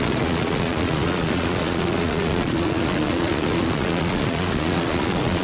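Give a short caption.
Stream water rushing over rocks, a steady, even rush with no breaks.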